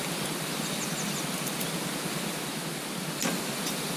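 Steady outdoor background noise with a few faint high chirps, broken by two sharp clicks: one just after the start and one about three and a half seconds in.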